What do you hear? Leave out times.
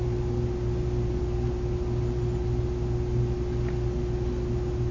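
Steady electrical hum holding one constant tone throughout.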